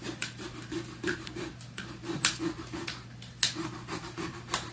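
Small knives cutting and scraping into frozen pumpkins: a run of irregular short clicks, scrapes and sawing strokes, over a faint steady hum.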